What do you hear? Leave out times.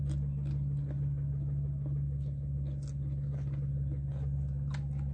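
A steady low motor-like hum runs throughout. Over it come scattered small clicks and crunches of people eating, biting into cucumber and picking at grilled fish.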